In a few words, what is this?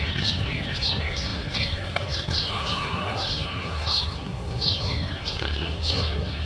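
birds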